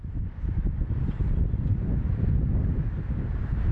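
Street ambience: road traffic noise overlaid with wind buffeting the microphone, a steady low rumble that fades in at the start.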